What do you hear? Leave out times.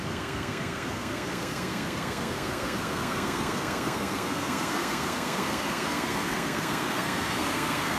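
Ocean surf washing in as a steady rushing noise, with wind on the phone's microphone.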